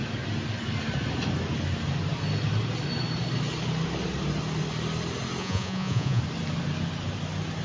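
Street traffic: a steady low rumble of vehicle engines running on the road alongside.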